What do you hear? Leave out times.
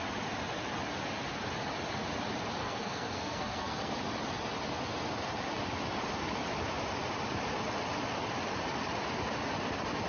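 Small woodland waterfalls splashing steadily over rock ledges into a shallow stream, an even rush of water.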